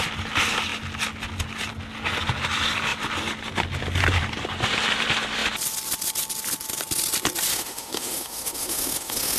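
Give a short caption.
Cloth scrubbing and wiping old grease off the steel plate of a BSR UA15SS record changer, with the plate scraping and rattling against the bench.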